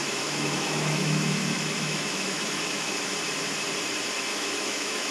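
Steady airflow noise of a 24 V cooling fan from a Lenze 8400 drive, running at speed: a healthy fan, its tachometer signal reading about 413–416 Hz. A low hum swells briefly about half a second in.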